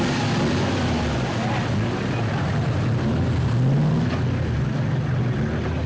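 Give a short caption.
Off-road 4x4 engine running loud and steady, its pitch rising and falling repeatedly as it is revved, with voices mixed in.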